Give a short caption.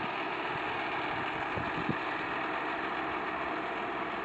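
SAME Explorer 65 tractor engine running steadily as it mows with a sickle bar mower.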